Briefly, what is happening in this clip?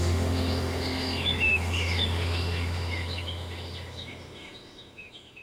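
Small songbirds chirping and twittering in quick short notes over a low steady hum, all fading out gradually.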